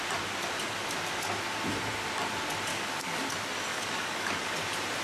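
Paper baking-cup forming machine running: a steady dense mechanical clatter and hiss with fine rapid ticking and a faint steady whine.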